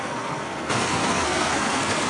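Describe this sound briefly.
Shallow rocky mountain stream rushing and splashing over boulders and pebbles, a steady rushing of water.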